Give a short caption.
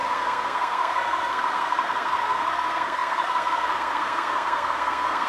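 Fire engine aerial ladder truck's diesel engine idling steadily, with a steady high whine over the rumble.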